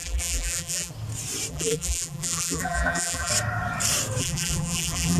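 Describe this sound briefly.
Hand sanding of a rusty metal flower stand: quick, irregular scratchy strokes of abrasive on iron.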